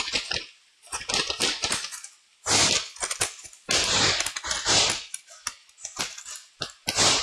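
Scattered light clicks and taps with short stretches of rustling as small laptop parts and cables are handled and fitted into the chassis; the sharpest click comes about three and a half seconds in.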